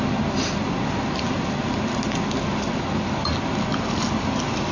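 Someone eating rice with Korean seaweed (gim): a metal spoon clicking in a bowl and soft chewing, with one sharper clink about three and a half seconds in, over a steady low hum.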